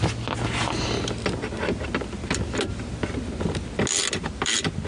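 Irregular sharp clicks and snaps with short scraping rustles, the sound of hands working on the truck's plastic interior parts. A low steady hum sits under the first second or so.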